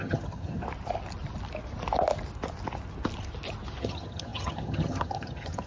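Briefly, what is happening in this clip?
Staffordshire bull terrier chewing a raw pork trotter: irregular crunching bites and clicks.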